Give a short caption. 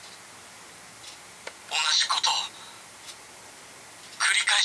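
Recorded lines in the voice of Kamen Rider Ryuki's hero, played through the CSM V Buckle's small built-in speaker and sounding thin and tinny.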